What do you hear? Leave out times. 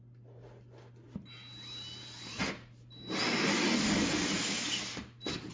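Cordless drill spinning a 6-inch hole saw in reverse through a drywall ceiling, so it grinds rather than cuts with its teeth.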